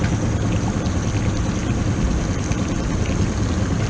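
Steady low rumble with a light hiss of water from a boat sitting on the water.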